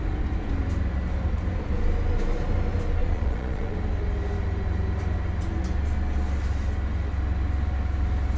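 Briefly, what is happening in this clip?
Cabin noise inside a Wright StreetLite single-deck bus on the move: a steady low engine and road rumble with a faint whine.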